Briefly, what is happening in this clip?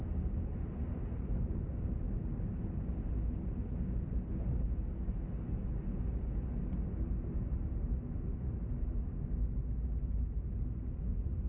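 Steady low rumble of a car on the move: road and engine noise heard from inside the cabin.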